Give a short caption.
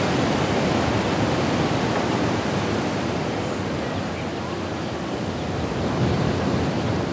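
Ocean surf washing ashore.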